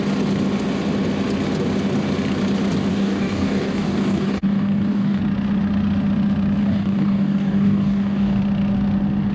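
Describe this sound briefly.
John Deere 2038R compact tractor's three-cylinder diesel running steadily at working speed, with its PTO-driven rotary cutter chopping through dry corn stalks.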